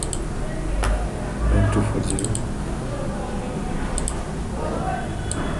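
Computer mouse clicking, with several quick double-clicks spaced through, over a low steady background hum.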